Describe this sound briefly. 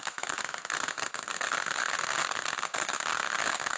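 Ground fountain firework (HoneyBoom Super Purple Rain) spraying sparks.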